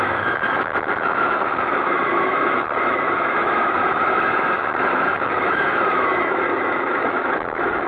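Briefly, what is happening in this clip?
Honda CBX 250 Twister's single-cylinder four-stroke engine running as the motorcycle slows down from road speed, under a steady rushing noise.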